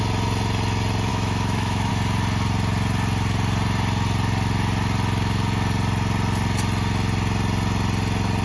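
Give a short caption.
Walk-behind snowblower's engine running steadily at a constant speed as the machine is pushed along, clearing snow.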